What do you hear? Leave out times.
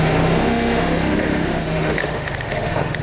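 ATV engine running steadily under way.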